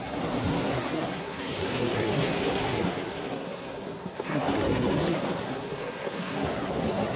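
Ocean surf ambience: a rushing wash of waves that swells and ebbs, with the largest wave surging in about four and a half seconds in.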